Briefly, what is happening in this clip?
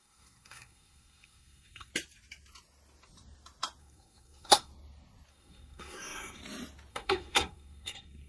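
A man smoking a joint at a table: scattered small clicks and taps from handling things.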